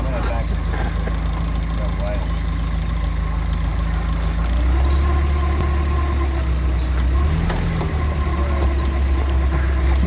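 Vehicle engine idling steadily, its note shifting about halfway through and again near the end.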